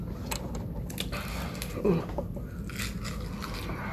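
Biting into and chewing crispy fried chicken: a run of crisp crunches and clicks, with one short, louder falling sound about two seconds in.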